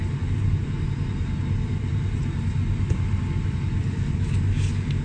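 Steady low rumble of background noise, even in level, with a couple of faint short high-pitched sounds a little before the end.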